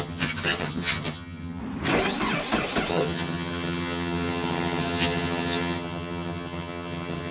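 2004 Saab 9-5 engine being started: a few clicks and knocks, a short rising whine from the starter cranking, then the engine catches about three seconds in and settles into a steady idle.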